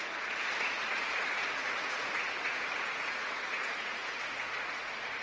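A group of people clapping their hands in steady applause, easing off slightly near the end.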